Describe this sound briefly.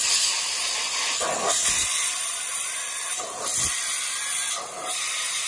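Compressed-air blow gun spraying mineral spirits and air through the crankcase of a bare engine block: a loud, continuous hiss that dips and surges briefly several times.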